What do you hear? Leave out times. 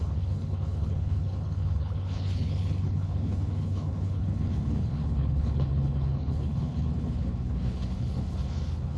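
Engine and road noise of an MCI D4505 motor coach heard from inside the cabin while it drives, a steady low rumble with a few short hisses.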